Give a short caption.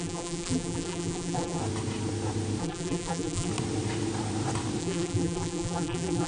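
Pen writing on paper: faint scratches and small taps as short strokes are drawn, over a steady low hum.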